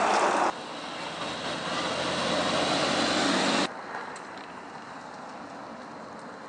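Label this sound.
car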